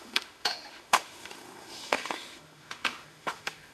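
Skateboard rolling on concrete, with a series of sharp clacks and cracks from the board's tail popping, the trucks and deck striking the metal handrail and the board slapping down; the loudest crack comes about a second in.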